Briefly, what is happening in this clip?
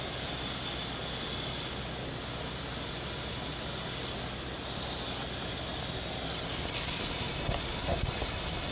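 Compressed air blowing drill cuttings and rock dust out of a freshly drilled borehole: a steady rushing hiss.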